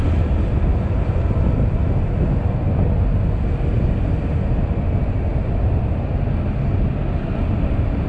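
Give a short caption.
Steady road and engine rumble of a car being driven, with a low hum that shifts in pitch now and then.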